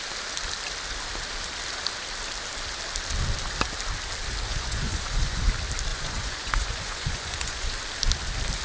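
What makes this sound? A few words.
rain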